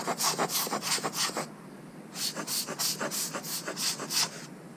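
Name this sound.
screwdriver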